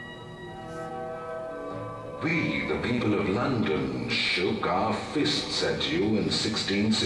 Priyadarshini Planetarium Rd, PMG, Thiruvananthapuram, Kerala, India - planetarium Trivandrum
a visit to the Tiravanantapuram planetarium